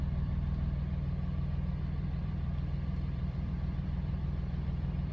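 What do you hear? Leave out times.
A vehicle's engine idling steadily, heard from inside the cab, with a few faint ticks.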